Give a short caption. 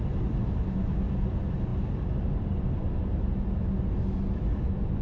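Steady drone of a semi-truck's engine and road noise heard from inside the cab while driving, a constant low rumble with a faint hum.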